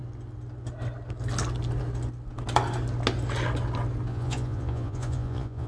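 Light, irregular clicks and taps of a utensil against a stainless steel pot and bowl as boiled chicken pieces are lifted out of the broth and set in the bowl, two of them a bit sharper about two and a half seconds in. A steady low hum runs underneath.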